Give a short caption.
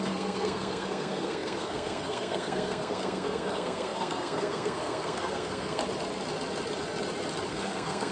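Bachmann N scale Percy model locomotive running along the track, its small electric motor and wheels whirring steadily and growing louder as it nears.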